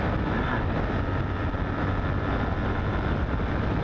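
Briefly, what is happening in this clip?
Motorcycle engine running while riding on the road, with steady wind rush on the microphone.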